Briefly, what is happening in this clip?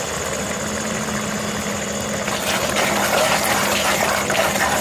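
Chicken curry boiling and bubbling in a steel pot over a fire.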